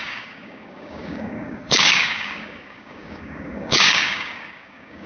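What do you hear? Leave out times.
Four sharp rifle shots from a scoped rifle.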